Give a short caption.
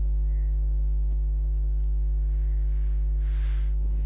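Steady low electrical mains hum with evenly spaced overtones, picked up on the recording.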